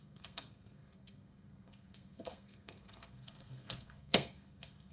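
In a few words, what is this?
plastic bottle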